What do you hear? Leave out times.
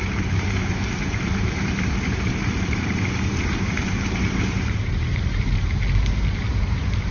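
Outdoor ambience.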